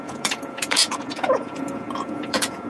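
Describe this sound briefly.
White PVC pipe lengths and tee fittings being handled and fitted together.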